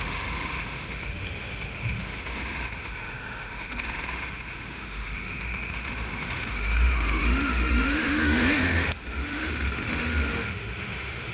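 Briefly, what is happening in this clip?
Honda CR250 two-stroke motocross bike being ridden off-road, its engine revving up and falling back as the throttle opens and closes, over a heavy low rumble.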